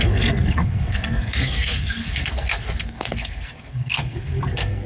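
Car cabin noise while driving slowly over a rough, patched road: a low rumble with scattered clicks and rattles.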